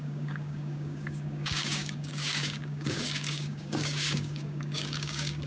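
Hands pressing and pushing soft, floured dough on a lined baking tray, giving a series of short rustles and crinkles from the dough against the tray's liner, over a steady low hum.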